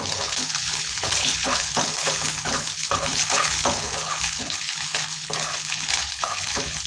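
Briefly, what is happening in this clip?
Garlic cloves, mustard seeds and curry leaves sizzling in hot coconut oil in a nonstick pan while a wooden spatula stirs and scrapes them.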